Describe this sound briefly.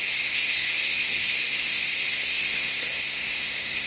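Tropical forest insect chorus.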